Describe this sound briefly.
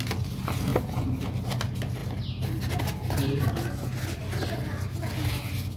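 A sheet of thin coloured paper being folded and handled: rustling and crinkling with short sharp clicks as it is creased and lifted, over a steady low hum.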